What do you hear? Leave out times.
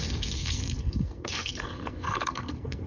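A wet rag scrubbing a wet alloy wheel.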